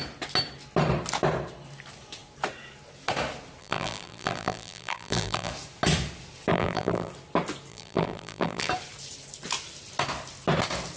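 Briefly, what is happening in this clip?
Butcher's cleaver chopping goat meat on a round wooden chopping block.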